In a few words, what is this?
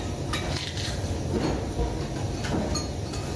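cutlery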